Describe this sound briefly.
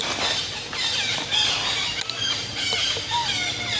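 Young long-tailed macaques squealing and squeaking in a series of short, high calls during a rough play fight.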